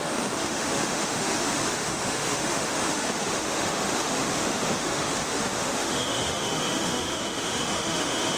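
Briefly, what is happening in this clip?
Steady loud wind rush and propeller noise heard from the onboard camera of a Bixler foam RC plane in flight. Over it runs a faint high whine from the electric pusher motor.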